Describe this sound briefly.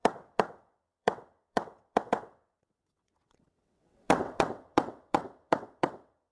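Semi-automatic pistol fired rapidly close to the microphone: shots come mostly in quick pairs and strings of several.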